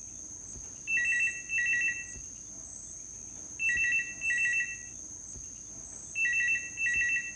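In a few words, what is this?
telephone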